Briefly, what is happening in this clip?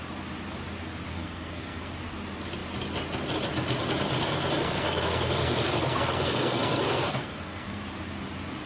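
Sewing machine stitching a seam through fabric in three runs.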